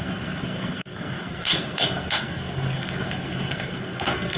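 Eggs cracked by tapping the shell against a kitchen knife blade: sharp taps, three in quick succession about one and a half seconds in and a couple more near the end.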